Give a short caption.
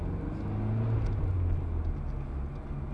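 Car engine and road noise heard from inside the cabin as the car pulls away from a standstill and accelerates.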